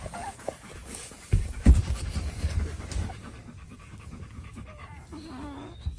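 Newborn Anatolian Shepherd–Great Pyrenees mix puppies give faint, short squeaks while nursing, and the mother dog pants after whelping. A couple of low thumps come about one and a half seconds in.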